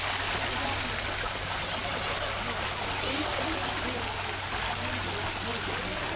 Townhall - Mairie de Schiltigheim, France - The fountain with some kids around
A fountain near by the townhall of Schiltigheim, in France.